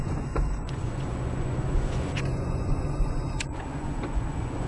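Steady low rumble of a car's engine and road noise, heard from inside the cabin of the moving car.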